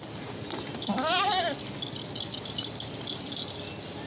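A goat bleating once: a single short, wavering call about a second in.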